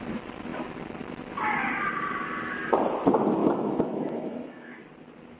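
An animal's high, wavering scream for about a second and a half, then a harsh, noisy burst with sharp cracks, about two and a half seconds in, that fades off. The sound is heard by many as a woman screaming and then gunshots; hunters take it for a bobcat.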